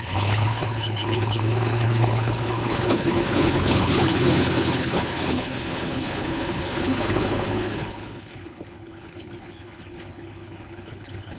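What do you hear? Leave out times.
Diesel engines of a Mahindra tractor and a JCB 3DX backhoe loader running close by, a steady low hum that comes and goes.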